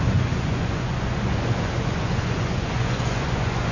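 Steady rushing noise of sea water washing against shore rocks, with a low rumble of wind on the microphone.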